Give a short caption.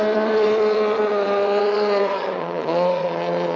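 Three-point hydroplane racing boat's engine running at high revs as it speeds past, its note sagging slowly in pitch.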